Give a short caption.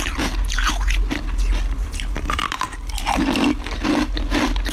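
Close-up biting and chewing of powdery carbonated ice blocks: a run of crisp, irregular crunches as the frozen blocks are bitten into and chewed.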